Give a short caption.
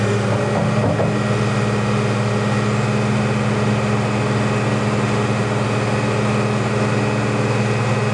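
Caterpillar 963B track loader's diesel engine running steadily at a fixed speed.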